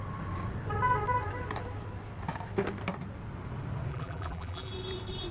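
A few light clicks and taps of a hacksaw blade against a PVC pipe as it is set in place. A quick run of short, high pitched pips about half a second in is louder than the taps, and another pip comes near the end.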